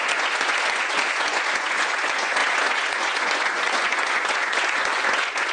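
Audience applauding, a dense steady clapping of many hands that tails off near the end.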